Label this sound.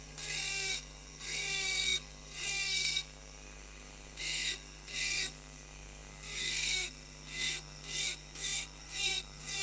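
engraving tool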